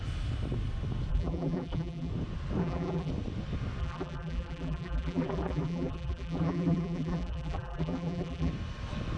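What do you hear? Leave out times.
Jet engines of the Blue Angels' F/A-18 Super Hornets: a loud, steady rumble with a faint high whine throughout.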